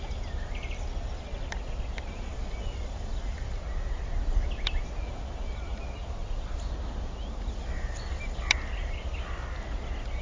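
Scattered short bird calls over a steady low rumble, with a few sharp clicks about one and a half, four and a half and eight and a half seconds in.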